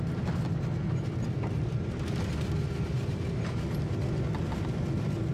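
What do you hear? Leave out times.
Jet airliner's landing roll heard from inside the cabin: a loud, steady rumble of engines and wheels on the runway.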